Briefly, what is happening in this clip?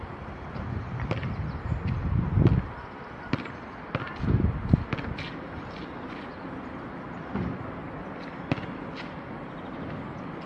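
Outdoor urban ambience.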